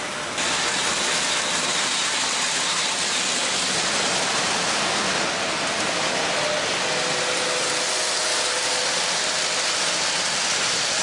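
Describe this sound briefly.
Electric toy trains running on metal track: a steady rolling rumble of wheels and motors.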